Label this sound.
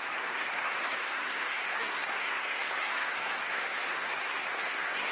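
audience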